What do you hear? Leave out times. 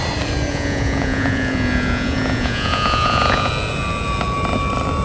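Small FPV model plane's propeller motor whining in flight overhead, its pitch sliding slowly downward as it flies past, over a steady low rumble.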